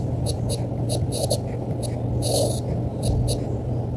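Pen writing out a handwritten formula: about a dozen short, irregular scratching strokes, faint, over a steady low hum.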